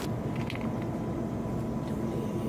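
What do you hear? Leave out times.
Supermarket background noise: a steady low rumble and hum.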